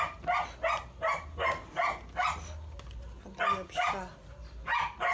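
A dog barking repeatedly: a quick run of about nine barks, then two pairs of barks.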